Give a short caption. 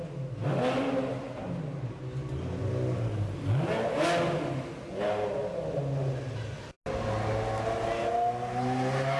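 Ferrari sports car engines, a 360 Spider's V8 among them, revving as the cars drive slowly through a concrete tunnel, the note rising and falling with several sharp blips.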